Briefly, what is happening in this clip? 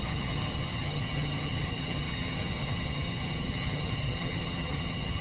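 MiG-29's twin RD-33 turbofan engines running steadily on the ground, heard from outside the jet: an even, high multi-tone whine over a constant low rumble.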